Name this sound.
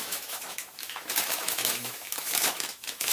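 plastic bag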